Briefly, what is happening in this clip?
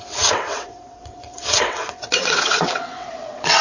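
Kitchen knife cutting pumpkin on a wooden cutting board.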